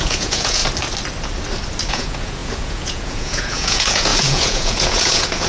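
A person chewing a mouthful of crunchy potato chips close to the microphone: a run of small crackling crunches, busiest about three and a half to five and a half seconds in.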